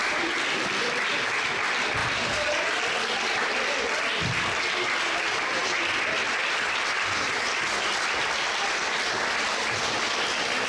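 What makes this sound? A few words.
applause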